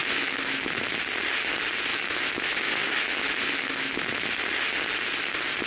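A steady hiss with scattered crackles and clicks throughout, like rain on a surface.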